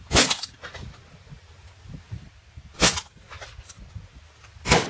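Three sharp gunshot reports from a hunting gun, the first about half a second in, the next about two and a half seconds later, and the last near the end.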